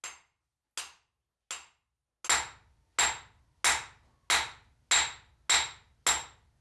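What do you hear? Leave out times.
Swordsmith's hammer striking steel on an anvil: about eight lighter blows at an even pace.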